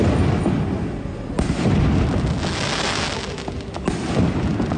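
Aerial firework shells bursting: three sharp bangs, at the start, about one and a half seconds in and about four seconds in, with crackling and rumble between them.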